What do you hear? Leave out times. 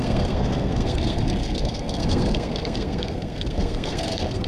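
Mountain bike riding fast down a rocky singletrack: tyres crunching over loose stones and gravel, with the bike rattling over rocks in a steady stream of clicks and knocks, under a constant rumble of wind noise on the microphone.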